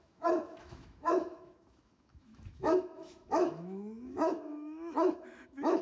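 A dog barking repeatedly, about seven sharp barks in a row with a short pause after the second, and a brief rising whine between the later barks.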